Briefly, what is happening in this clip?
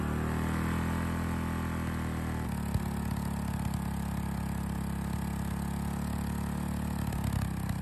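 Tecumseh single-cylinder small engine running with its throttle opened up, revved to pull more air through the carburetor.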